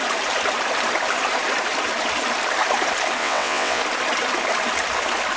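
Shallow rocky stream flowing over stones and small riffles, a steady, even rush of water.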